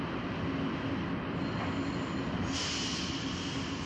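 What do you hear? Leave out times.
Electric passenger train running steadily, with a continuous rumble and a low steady hum.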